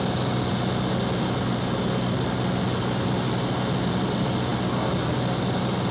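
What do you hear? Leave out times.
Cessna 172SP's four-cylinder Lycoming engine and propeller running steadily in cruise, a loud, unchanging drone heard inside the cabin.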